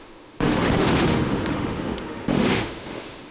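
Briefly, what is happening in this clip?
Illuminati ILLpro14 firework cake, a 42-shot 1.4G professional cake, firing shot after shot.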